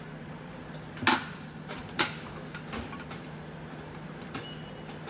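Two sharp knocks about a second apart, and a few fainter ticks, over the steady low hum of a room air conditioner.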